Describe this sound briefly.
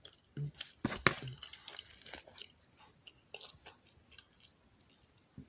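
A person chewing a mouthful of bread close to the microphone: irregular wet clicks and smacks of the mouth, with a few louder ones along the way.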